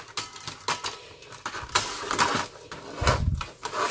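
Plastic top cover of a Toshiba Satellite laptop being pried and lifted off its base: a string of sharp clicks and snaps as the clips let go, with rustling handling of the case near the end.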